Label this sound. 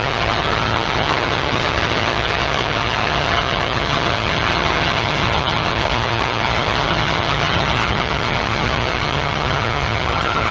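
tractor engine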